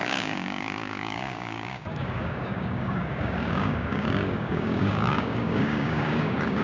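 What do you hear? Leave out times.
Racing ATV engines revving hard and easing off in turn as quads power past, heard across a string of short clips.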